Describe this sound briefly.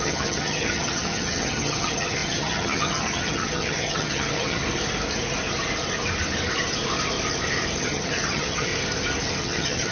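Steady running and trickling of water from an aquarium's filter circulation.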